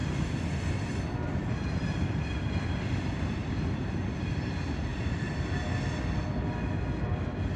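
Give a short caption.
Long, heavy loaded stone freight train rolling past with a steady rumble of wagons. High-pitched wheel squeal and grinding from the wagon wheels comes and goes on top of it throughout.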